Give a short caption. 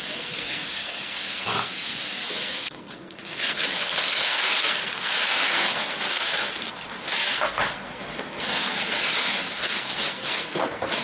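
Sliced leeks sizzling in oil in a frying pan while a spatula stirs them, a steady hiss.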